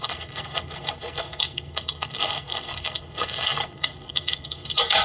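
Pizza-cutter wheel rolling through a crispy oven-baked tortilla quesadilla: a run of irregular crackling crunches as the shell breaks, with a louder crunch about four and a half seconds in.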